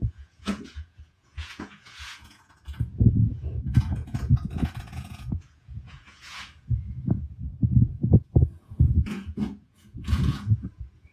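Large knife cutting through a raw tuna loin on a wooden cutting board: several wet slicing and scraping strokes among many low, dull thuds of the fish and blade against the board.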